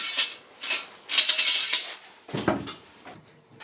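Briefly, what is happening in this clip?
Wooden chair frame being handled on a workbench, with knocks, scrapes and metallic clinks and clicks as a steel bar clamp is fitted and tightened on it. The sounds come in separate bursts.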